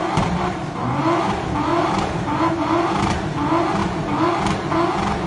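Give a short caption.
Audi S4 B5's twin-turbo V6 held at high revs in a tyre-smoking burnout.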